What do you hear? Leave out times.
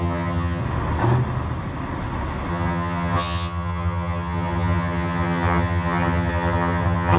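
Two heavy diesel trucks, a KAMAZ and a Ural, running hard under load as they pull against each other on a tow strap, their engine note rising and falling through the pull.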